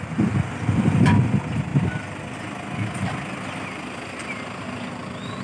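Road traffic passing on a street: a steady vehicle hum, with gusts of wind rumbling on the microphone during the first two seconds.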